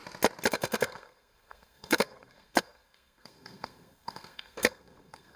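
Planet Eclipse Geo 3 paintball marker firing: a fast string of about seven shots in the first second, then a few single and paired shots.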